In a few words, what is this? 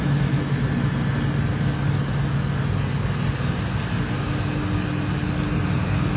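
boat engine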